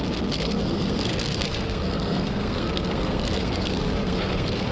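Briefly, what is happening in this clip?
Loud, steady wind buffeting on the microphone of a camera on a road bike descending at speed, with a few brief crackles.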